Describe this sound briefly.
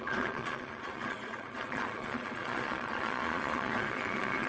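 Bench drill press running steadily, its bit boring a hole through the metal guide of a sewing-machine binder attachment.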